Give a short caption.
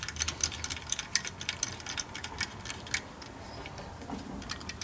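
Quick runs of small ratchet clicks from a hand driver turning the oil pump mounting bolts on a Harley ironhead Sportster crankcase.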